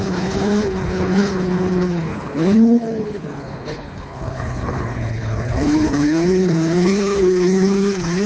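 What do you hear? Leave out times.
2017 Yamaha YZ125 two-stroke motocross engine being ridden hard, its pitch climbing and dropping again and again as the rider revs it out, shifts and backs off. Wind rushes over the microphone throughout.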